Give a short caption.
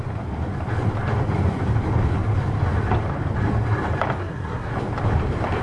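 Nishi-Shigi Cable Ko 7-type funicular car No. 8 running downhill on its rails.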